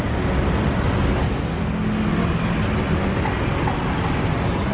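Steady, loud ambient din of a busy outdoor night market, mostly a low rumble with no distinct event standing out.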